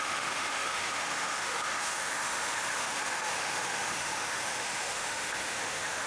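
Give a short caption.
Raw chicken pieces sizzling as they go into hot ghee and browned onions in an aluminium pot.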